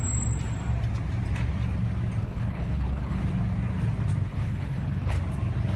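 Outdoor street ambience: a steady low rumble, with a faint click about four and a half seconds in.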